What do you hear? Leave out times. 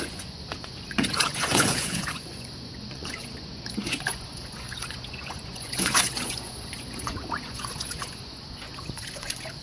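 Water sloshing and splashing in a shallow plastic kiddie pool as a dog wades and moves around in it, over the steady run of a garden hose filling the pool.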